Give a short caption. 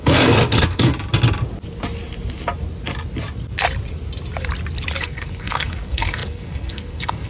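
Knife chopping onions on a steel plate.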